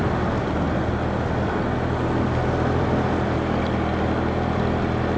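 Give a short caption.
Motorcycle engine running steadily on the move, with wind rushing over a helmet-mounted phone's microphone.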